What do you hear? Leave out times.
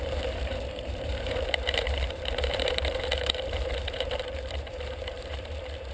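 Wind noise on a handlebar-mounted GoPro's microphone while a mountain bike rolls along a gravel dirt track, with scattered knocks and rattles of the bike over stones.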